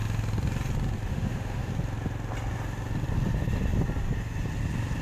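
Motorcycle engine running steadily while riding along, with a continuous low rumble.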